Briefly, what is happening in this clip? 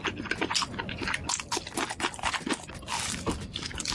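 A person eating close to the microphone: irregular wet chewing and crisp, crunchy bites of spicy noodles, sausages and fried battered snacks.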